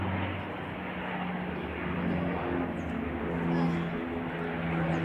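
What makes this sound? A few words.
airplane engine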